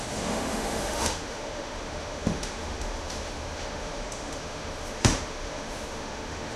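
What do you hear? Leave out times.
Knife slitting the packing tape on a cardboard shipping box: a scraping rustle broken by a few sharp clicks and knocks of the blade and box.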